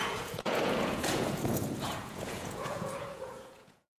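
Belgian Malinois sprinting across arena sand, its paws thumping, after a short pitched call at the start. A sharp click about half a second in; the sound fades away near the end.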